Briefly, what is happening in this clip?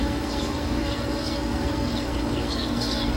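Small birds chirping, a steady scatter of short high chirps, over a steady low hum.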